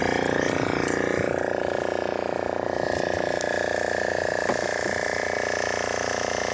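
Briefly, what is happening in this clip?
Fishing boat's engine running steadily, a droning hum with a constant pitch.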